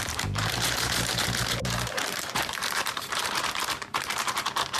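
Thin plastic zip-top bag crinkling and rustling in quick, irregular crackles as hands knead sliced cucumbers and herbs in soy-based pickling liquid inside it, working the seasoning in.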